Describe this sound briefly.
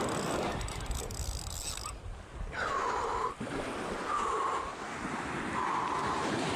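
Van Staal X-series spinning reel being cranked.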